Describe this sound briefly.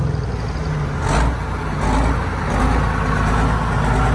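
John Deere pro stock pulling tractor's turbocharged diesel engine, revved up and down in short bursts.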